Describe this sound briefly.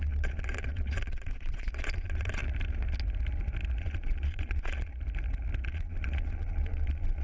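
Mountain bike riding fast over a dirt forest trail, heard from a handlebar-mounted action camera: a steady, loud rumble of tyre noise and wind buffeting the microphone, with frequent small clicks and rattles as the bike goes over bumps.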